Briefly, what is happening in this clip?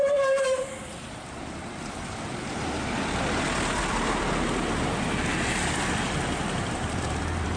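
Heavy-truck air horns blowing.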